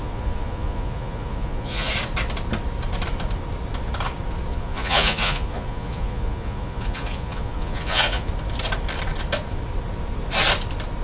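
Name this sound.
plastic film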